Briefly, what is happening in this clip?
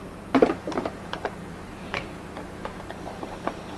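Cardboard box and plastic packaging being handled while a small gadget is unpacked.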